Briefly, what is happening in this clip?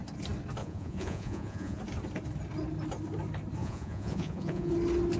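Bus engine droning steadily while the bus drives slowly, heard from the driver's cab, with small rattles and clicks.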